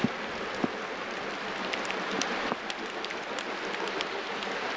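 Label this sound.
steam whistle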